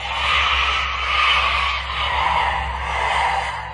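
A rushing, wind-like noise that swells and eases over a steady low hum.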